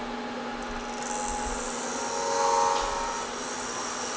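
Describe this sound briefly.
Milling machine spindle turning a half-inch solid carbide end mill at about 1300 RPM, taking a light skim cut across a solid state drive's circuit board and chips.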